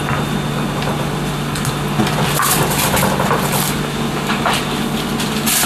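Aluminium foil rustling and crinkling in a few short bursts as it is handled and folded around a fish, over a faint low steady hum.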